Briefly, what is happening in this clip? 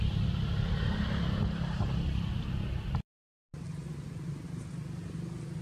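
Low, steady rumble of a running motor-vehicle engine.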